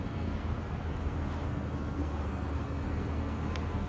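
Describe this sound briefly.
Car engine and road noise heard from inside the car.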